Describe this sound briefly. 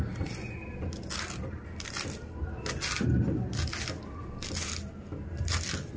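Small kitchen knife chopping fresh coriander leaves on a wooden cutting board.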